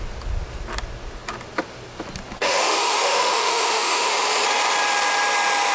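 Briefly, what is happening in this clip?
Ryobi router running steadily, cutting a hinge mortise into the edge of a solid-core wooden door; it starts and stops abruptly and is by far the loudest sound. Before it, light pencil scratches and clicks of marking with a metal square; after it, quiet handling clicks of a door hinge being fitted.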